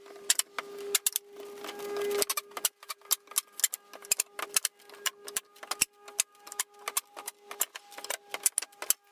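Flat pry bar prying an old wooden cross piece off a thin wood ceiling panel a little at a time. It makes a rapid, irregular run of clicks and creaks as the nails work out of the wood, over a faint steady tone.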